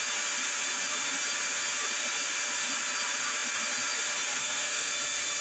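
Steady hiss with a few faint steady tones under it, unchanging throughout, with no distinct events.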